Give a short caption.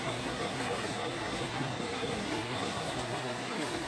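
Steady rushing background noise with a low mechanical hum, unchanging throughout, broken by a couple of soft low bumps.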